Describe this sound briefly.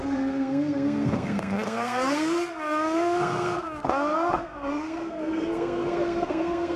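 Nissan 370Z rally car's V6 engine revving hard at racing speed through gear changes, the revs climbing and falling again and again.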